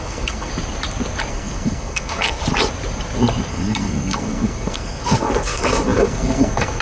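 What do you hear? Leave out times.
A person biting into and chewing juicy watermelon: a string of short wet crunches and slurps.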